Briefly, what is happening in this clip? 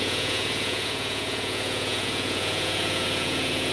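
The small engine of a Landhero mini stand-on track loader idling steadily.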